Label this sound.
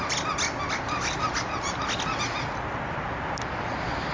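squeaky toy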